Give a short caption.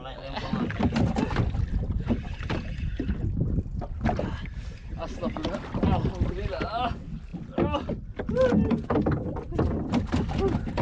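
Voices talking over a steady low rumble of wind and water around a small wooden fishing boat at sea.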